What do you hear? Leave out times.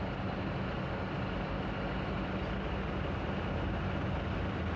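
Heavy truck's diesel engine running steadily with a constant low hum.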